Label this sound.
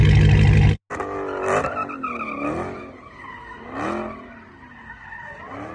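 car engine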